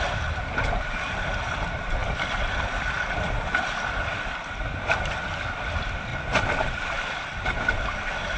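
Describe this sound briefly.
Rushing river water around an inflatable raft on a whitewater run, with wind buffeting the microphone.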